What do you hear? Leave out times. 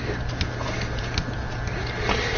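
Fingertips rubbing and pressing Kapton polyimide film flat on a 3D printer build plate to work out air bubbles: faint soft rubbing and light ticks.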